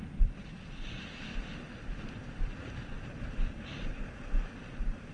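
Wind buffeting the microphone, with the thud of footsteps on dry, sandy ground about twice a second.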